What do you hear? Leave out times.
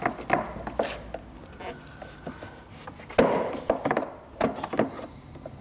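Irregular clicks and knocks of pliers against metal parts being handled.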